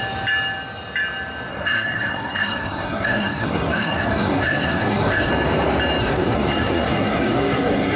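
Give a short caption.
Horn of an Amtrak Siemens Charger SC44 diesel-electric locomotive.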